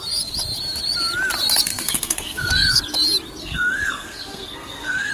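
Young pigeon squabs squeaking: a short rising-and-falling squeak repeats about every second and a half, with thinner, higher chirps over it. About one and a half seconds in comes a quick flurry of wing flaps.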